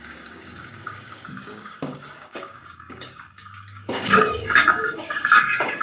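Boiled rice draining in a perforated steel strainer: starchy water trickling and dripping faintly, then louder splashing with a few sharp clinks of steel from about three and a half seconds in.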